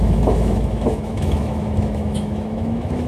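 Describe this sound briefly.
A Dennis Enviro500 MMC double-decker bus under way, heard from inside on the upper deck: a steady engine and driveline drone with a held whine, and scattered light clicks and rattles from the body.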